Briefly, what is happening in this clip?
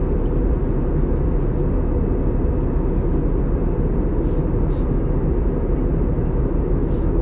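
Airbus A320 cabin noise in cruise: the steady, deep rush of airflow and engines heard from a window seat, even and unbroken throughout.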